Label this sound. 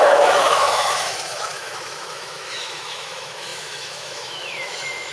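vehicle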